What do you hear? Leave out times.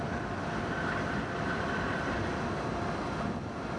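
Soviet 2TE116 two-section diesel locomotive running as it creeps forward slowly: its 16-cylinder diesel engines give a deep, steady rumble with a thin steady whine over it.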